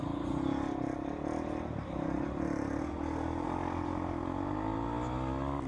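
Motorcycle engine running at highway speed, heard from on board. Its pitch climbs as it accelerates, then drops sharply about five and a half seconds in and holds steady.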